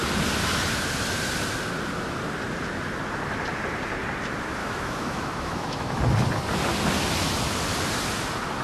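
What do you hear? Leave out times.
Storm sound of wind and crashing waves: a steady rush that swells and eases.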